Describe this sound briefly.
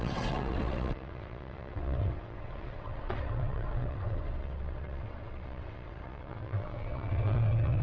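Diesel Ford F-350 pickup towing a loaded trailer, its engine running louder as it pulls away and picks up speed. A high whine climbs in pitch as it accelerates and falls again as it eases off.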